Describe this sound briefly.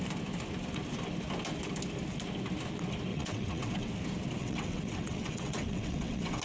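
Hailstorm heard from indoors through window glass: a steady hiss of falling hail, with scattered sharp clicks of hailstones striking the pane.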